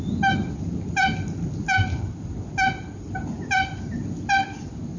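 Eurasian coot calling a short, sharp note over and over, about eight times, roughly one call a second.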